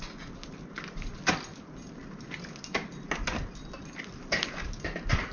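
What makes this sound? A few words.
ice climbing gear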